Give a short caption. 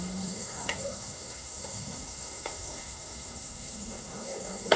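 Kitchen utensil clinks over a quiet steady background.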